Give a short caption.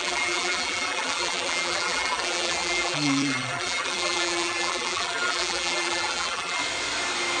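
Handheld vacuum cleaner running steadily, its nozzle drawn through a German Shepherd's coat.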